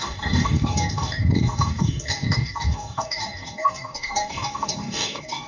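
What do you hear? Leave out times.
A flock of grazing sheep: a steady clinking of many bells with occasional bleats.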